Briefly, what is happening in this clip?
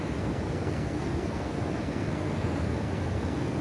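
Small waterfall and a fast, swollen stream rushing over rocks, a steady, unbroken rush of water. The stream is running high with spring snowmelt.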